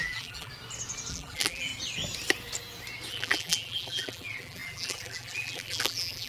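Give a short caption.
Small birds chirping and twittering continuously, over a faint steady low hum.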